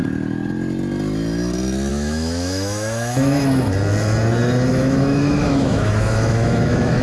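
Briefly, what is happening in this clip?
Yamaha RX two-stroke single-cylinder motorcycle engine running steadily at idle. Later, with the rider aboard, the engine pulls away.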